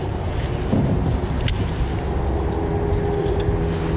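Wind buffeting the microphone in a low, steady rumble. A single sharp click falls near the middle, and a faint steady hum comes in just past halfway.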